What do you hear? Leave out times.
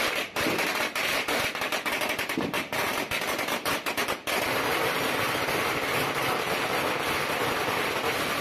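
A long string of firecrackers going off in a rapid, continuous crackle of bangs.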